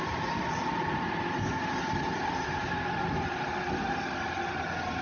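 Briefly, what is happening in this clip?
JR East E259 series Narita Express electric train rolling into a station platform as it arrives. Steady wheel and running noise, with a high whine that falls slowly in pitch as the train slows.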